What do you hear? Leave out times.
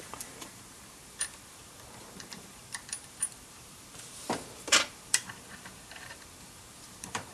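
Light, sparse clicks and taps of small metal parts being handled and fitted on an aluminium transmission cover.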